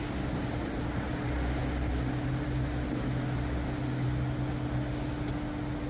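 Steady drone of the city heard from a high-rise balcony: an even rushing noise with a constant low mechanical hum held at one pitch.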